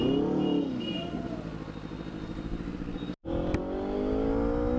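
Benelli 600i inline-four motorcycle engine revving: a quick rev rising and falling early, then pulling hard under acceleration with the pitch climbing steadily until it drops at a gearshift near the end. The sound cuts out for an instant about two-thirds of the way through.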